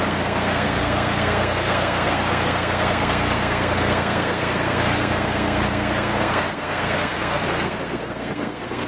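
Fishing boat underway: a steady engine hum under a loud rush of wind and water, which drops noticeably about two-thirds of the way through.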